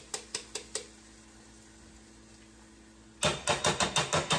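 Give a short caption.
A handheld metal grater tapped against the rim of a stainless steel pot to knock off grated ginger.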